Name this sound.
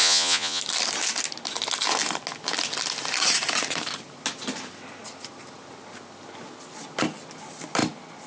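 trading cards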